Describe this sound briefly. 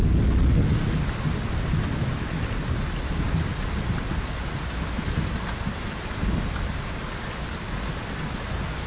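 Thunderstorm.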